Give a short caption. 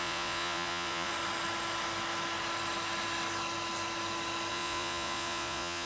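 Computer cooling fans running on a powered-up open-bench PC: a steady whir with a few constant tones over an even hiss.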